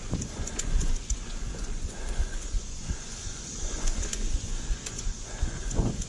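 A mountain bike ridden fast over a rough dirt singletrack. Tyres and wind on the microphone make a fluctuating low rumble, and the bike's drivetrain and frame give off irregular rattles and clicks as it goes over roots and bumps.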